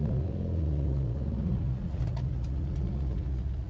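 Subaru WRX STI's turbocharged flat-four engine heard from inside the cabin, pulling away at low speed. Its note rises a little at first, then holds steady.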